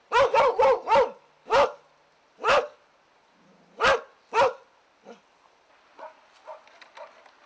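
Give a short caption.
A dog barking.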